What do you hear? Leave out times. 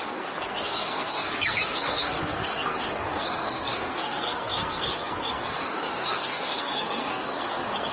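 Many songbirds chirping and singing at once: quick, high chirps throughout, with a few falling whistled notes over a faint steady outdoor hiss.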